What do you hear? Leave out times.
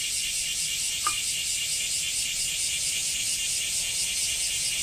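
Cicadas calling in chorus: a high, rasping drone.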